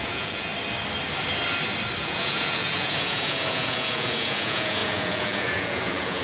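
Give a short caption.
Twin-engine jet airliner flying low overhead.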